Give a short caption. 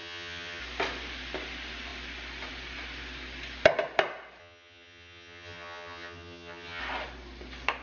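Pineapple chunks dropped into a hot skillet of melted butter and honey, sizzling steadily, with scattered knocks as pieces land in the pan.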